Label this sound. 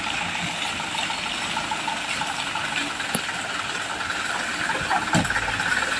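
truck engine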